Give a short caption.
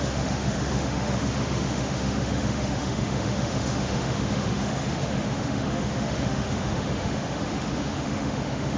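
A large container ship passing close by: the steady low hum of its engine under the rushing of water from its bow wave breaking along the hull.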